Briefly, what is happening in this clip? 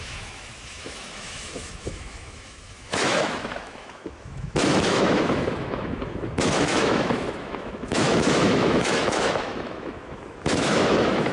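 Three linked Blackboxx firework batteries (cakes).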